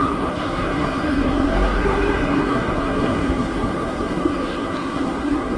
Chickerell Town wakes up
rec 8am sun 5.6.11